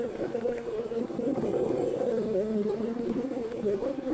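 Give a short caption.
Steady muffled bubbling and hiss of air escaping underwater from air-fed sea-walking helmets.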